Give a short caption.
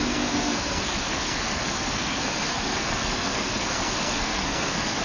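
Wide waterfall pouring into a pool, a loud steady rush of water.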